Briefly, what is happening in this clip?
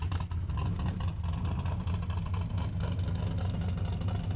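Race-built Jeep off-roader's engine running loud.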